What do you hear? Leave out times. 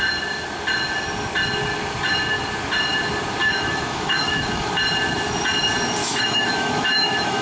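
Siemens SC-44 Charger diesel locomotive and its train growing steadily louder as they approach and draw alongside. Over the engine and wheel noise, the locomotive's bell rings evenly and without a break.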